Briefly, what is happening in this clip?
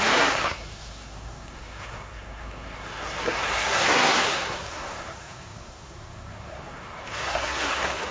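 Sea water rushing and washing steadily over a low hum.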